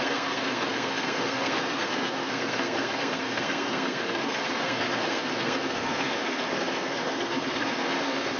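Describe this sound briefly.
Milling machine spindle running steadily while a number 16 twist drill cuts through a metal banjo bolt.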